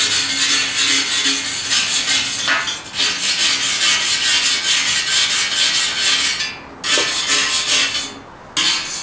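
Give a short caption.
Hand wire brush scrubbed quickly back and forth over flux-core welds on a steel tube frame, stripping off the brown slag. A steady rasping scratch in spells, broken by several short pauses.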